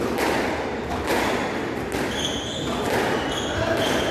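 A squash rally: a rubber squash ball is struck by rackets and smacks off the walls every second or so, with short high squeaks of court shoes on the wooden floor and the echo of a large hall.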